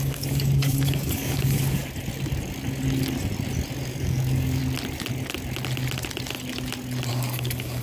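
A bicycle ride recorded on a handheld phone: wind and road rumble on the microphone, with rattling clicks from the bike, under a low hum that shifts pitch every second or so.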